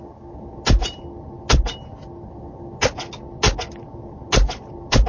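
Full-steel gas blowback airsoft pistol (GBLS Colt 1911A1) firing single shots at a target, about seven sharp metallic cracks at uneven intervals of under a second to a second, each followed closely by a lighter clack as the slide cycles, some with a brief high ring.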